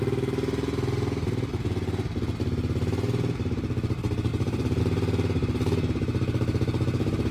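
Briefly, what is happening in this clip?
Vintage single-cylinder motorcycle engine idling steadily, its speed rising and falling slightly now and then.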